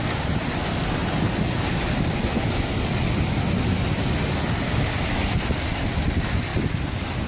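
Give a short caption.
Surf breaking and washing over shoreline rocks, with strong wind buffeting the microphone and a steady low rumble.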